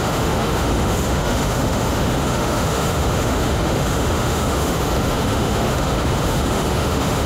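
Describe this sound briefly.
The twin Rolls-Royce Avon turbojets of an English Electric Lightning F.6 running on the ground: a loud, steady jet roar that neither rises nor falls.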